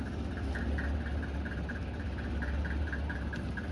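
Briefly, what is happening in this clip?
Boat engine running steadily with a regular mechanical ticking.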